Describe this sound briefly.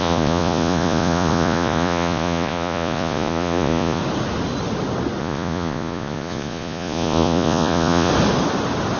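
Ocean surf: small waves breaking and washing up a sandy beach.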